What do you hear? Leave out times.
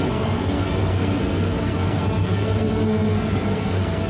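Steady machinery noise.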